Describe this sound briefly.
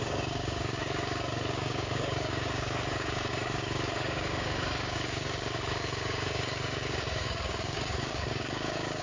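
Minibike engine running while riding.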